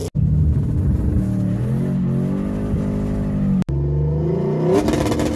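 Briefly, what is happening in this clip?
2002 Camaro Z28's LS1 V8, with SLP long-tube headers and Powerflo exhaust, revving hard and dropping back repeatedly. The sound comes in three short cut-together clips.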